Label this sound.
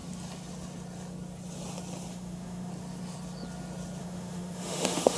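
hum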